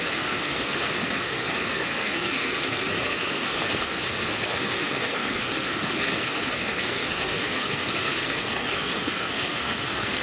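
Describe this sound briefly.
Steady rush of water pouring over a rock spillway and churning into white water below.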